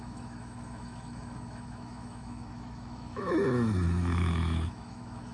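A sleeping pet snoring: one loud snore starts about three seconds in and lasts about a second and a half, its pitch sliding down at the start and then holding low and steady.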